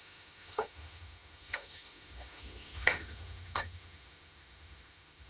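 Steel slotted ladle stirring minced mutton masala frying in an aluminium pot: a steady sizzle with a handful of sharp clicks of the ladle against the pot, the loudest about three seconds in.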